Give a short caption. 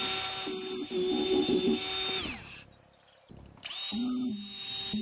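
DeWalt angle grinder grinding a steel tube held in a bench vise, with a steady high whine.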